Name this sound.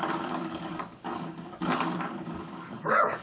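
spring doorstop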